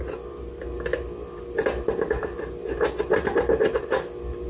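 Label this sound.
plastic hinge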